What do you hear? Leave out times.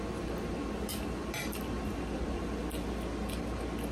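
Eating sounds close to the microphone.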